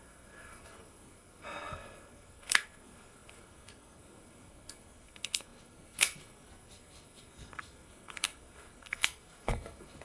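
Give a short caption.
Zippo lighter being handled and flicked open and shut: sharp metallic clicks of the lid and hinge, about half a dozen at irregular intervals, with a few soft handling bumps.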